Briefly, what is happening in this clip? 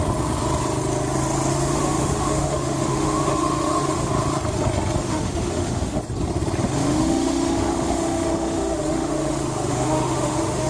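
ATV engine running under way.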